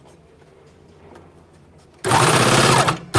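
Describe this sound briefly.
Cover stitch machine top-stitching an elastic neck binding, running in stop-start bursts.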